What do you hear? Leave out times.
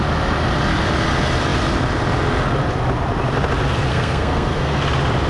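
Motorcycle riding at a steady speed: a constant low engine hum under heavy rushing wind and road noise on a low-mounted camera microphone.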